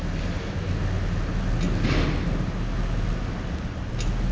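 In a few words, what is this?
ambient rumble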